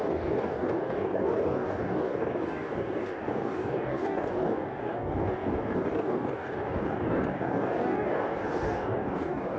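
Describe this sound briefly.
Boeing 737-800's CFM56-7B turbofan engines at takeoff thrust during the takeoff roll, a steady, loud jet engine noise.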